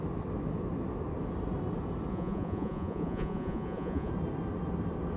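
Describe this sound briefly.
Steady cabin noise of an airliner in flight, heard at a window seat: the deep, even rush of the engines and airflow, with a low hum under it.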